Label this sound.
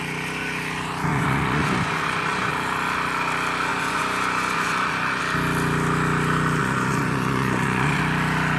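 tiller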